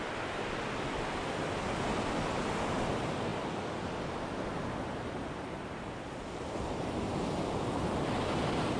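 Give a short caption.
Ocean surf.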